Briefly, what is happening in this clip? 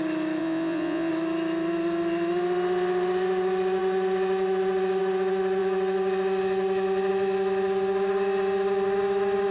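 Motor and propeller of an FPV model aircraft, heard through its onboard 808 keychain camera.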